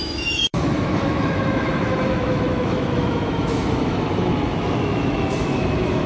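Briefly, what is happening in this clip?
Madrid Metro trains running along a station platform.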